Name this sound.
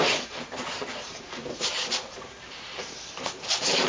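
rubber chicken toy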